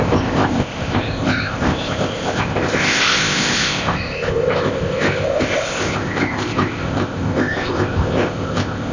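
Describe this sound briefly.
Wooden heritage passenger carriages of a steam-hauled train rolling past, their wheels clicking steadily over the rail joints.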